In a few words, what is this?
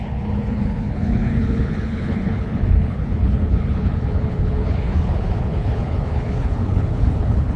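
highway traffic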